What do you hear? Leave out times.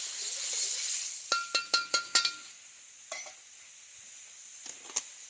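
Hot wok sizzling.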